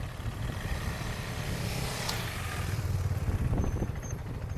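Motorcycle engine running as the bike rides slowly up and pulls in beside another motorcycle; the low engine sound swells slightly past the middle.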